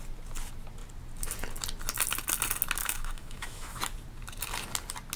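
Small plastic zip-top bags crinkling and rustling as they are handled, with many quick, irregular crackles.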